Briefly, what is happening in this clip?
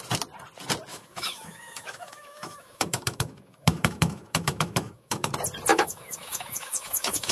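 Jungle chickens clucking and calling.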